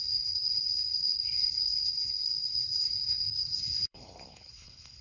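Steady, high-pitched drone of an insect, a cricket or cicada holding one unbroken tone, over a low rumble. It cuts out for an instant a little over three and a half seconds in, then goes on quieter.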